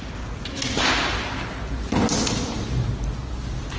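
A single sharp smack about two seconds in, the loudest sound, followed by a few lighter clicks. It is preceded by a click and a brief rustling hiss about a second in.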